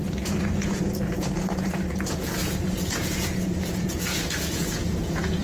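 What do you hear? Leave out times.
Dead leaves being cut and snapped off a yucca.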